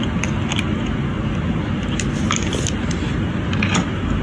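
Light, irregular clicks and taps of long fingernails on a small gel polish jar as it is handled and set down, over a steady low rumble.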